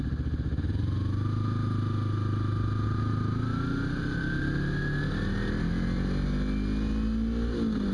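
Kawasaki Ninja 250's parallel-twin engine pulling away from a stop, its pitch climbing steadily for several seconds. Near the end the pitch drops sharply as the rider shifts up, then starts climbing again.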